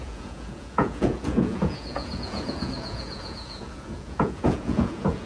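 Sharp knocks and clatter in two bursts, with a high, rapid trill lasting about two seconds between them.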